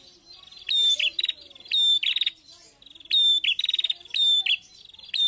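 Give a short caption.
Female prenjak (ashy tailorbird) calling nonstop in a cage.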